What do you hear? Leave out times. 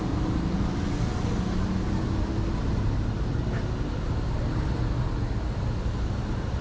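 Street traffic.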